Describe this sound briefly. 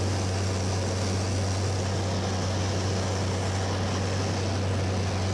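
Cabin noise of a Cessna 208B Caravan's single Pratt & Whitney PT6A turboprop and propeller on approach to landing: a steady low drone with airflow hiss.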